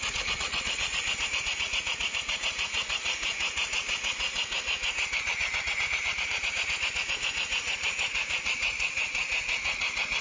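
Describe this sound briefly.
Homemade steam engine, a 150cc single-cylinder lawnmower engine converted to run on steam from a coal-fired boiler, running with a rapid, even chuffing of steam exhaust over a hiss.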